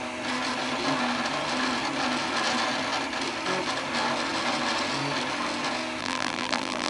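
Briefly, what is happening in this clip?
A homebuilt 3D printer running a print: its stepper motors whine in quickly shifting tones as the belt-driven print head moves back and forth along its rods, over the steady whir of the print-head cooling fan.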